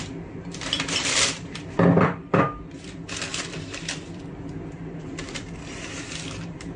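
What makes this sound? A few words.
spoon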